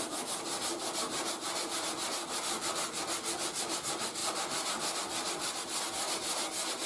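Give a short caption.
Body filler on a steel truck panel being hand-sanded in fast, even back-and-forth strokes.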